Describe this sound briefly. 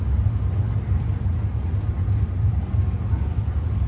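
Sumitomo Heavy Industries moving walkway with a rubber-belt tread running while ridden: a steady low rumble.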